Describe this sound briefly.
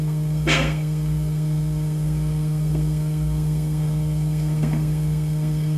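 Steady electrical hum, with a few light clicks or knocks scattered through it.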